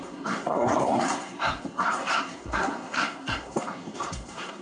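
Small dog whining and yipping, eager to join in, over a steady low thud a little more than once a second.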